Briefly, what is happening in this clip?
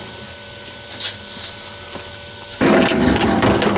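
A few faint knocks in a quiet room.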